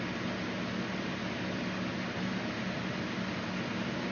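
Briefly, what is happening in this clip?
Steady cabin noise of a car driving along a sealed road: an even hiss of tyres and air with a faint low hum underneath.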